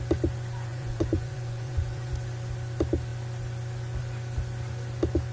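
Steady low electrical hum with about four soft double clicks spaced one to two seconds apart, the press and release of a mouse button as installer pages are clicked through.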